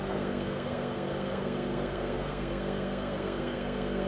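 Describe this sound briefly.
Steady hum inside an MRT train car, from its air conditioning and running equipment, with several held low tones.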